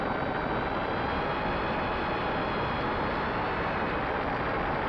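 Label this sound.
quadcopter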